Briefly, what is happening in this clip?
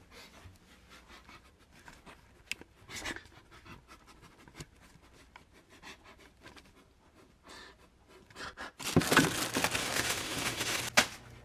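Close handling noise on the microphone.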